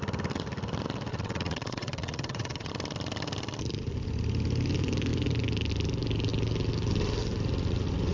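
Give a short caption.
Small single-cylinder engine of a mini bike running under way, with heavy wind buffeting on the microphone. The engine and wind sound change abruptly several times.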